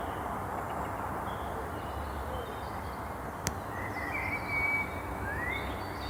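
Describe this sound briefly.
Birds chirping now and then in short calls and little pitch glides, over a faint, steady outdoor background noise.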